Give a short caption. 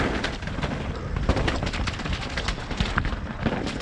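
Nukeproof Mega RS mountain bike descending a wet, rocky trail, heard from a helmet camera: constant wind rumble on the microphone, with frequent sharp knocks and clatter as the tyres and bike strike rocks and roots.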